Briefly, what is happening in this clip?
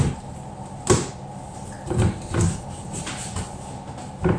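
Kitchen knife chopping through raw chicken onto a plastic cutting board: irregular sharp knocks, some close together in pairs, over a faint steady hum.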